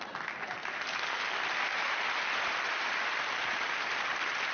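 Studio audience applauding after a punchline, the clapping building over the first second or two, then holding steady.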